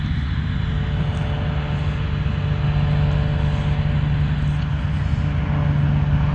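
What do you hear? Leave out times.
Cessna 180's Continental O-470-J flat-six engine and propeller, fitted with a Powerflow exhaust, in flight and approaching, growing steadily louder as it comes in low.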